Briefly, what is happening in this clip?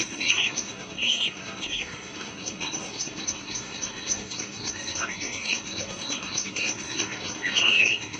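Babblers calling at a nest with chicks.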